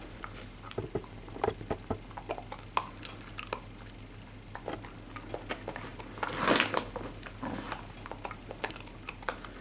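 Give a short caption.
A Tibetan terrier chewing and crunching small dog treats: irregular bites.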